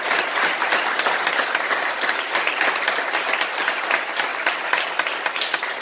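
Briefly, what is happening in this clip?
Concert hall audience applauding: dense, steady clapping from many hands, with a few sharper individual claps standing out.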